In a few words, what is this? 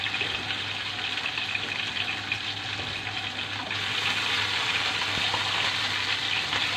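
frying fish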